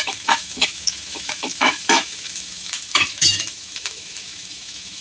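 Sliced onions sizzling in hot oil in a pan while being stirred, the utensil scraping and clicking against the pan in irregular strokes. The onions are frying toward golden for a masala base. The stirring stops about three and a half seconds in, leaving a faint sizzle.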